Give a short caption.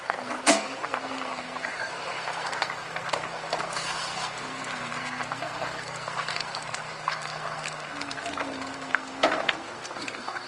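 A pot of lentil, rice and bamboo-shoot broth boiling hard in an aluminium pan: a steady bubbling hiss with a few sharp clicks.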